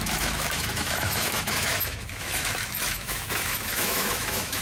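Rustling and crinkling of a packed suit and dupatta being unfolded from their packing, with many small irregular clicks and taps of handling.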